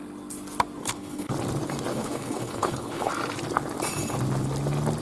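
Sauce and water around cabbage rolls bubbling at a boil in a multicooker bowl on its steam setting, starting about one and a half seconds in after a quiet moment with a single small click.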